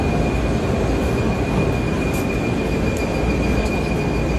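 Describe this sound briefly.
Industrial machinery running at a machinery exhibition: a steady loud rumble and hiss with a thin high whine held throughout, and a few faint clicks.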